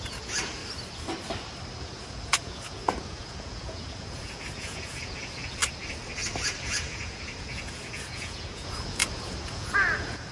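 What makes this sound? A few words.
wildlife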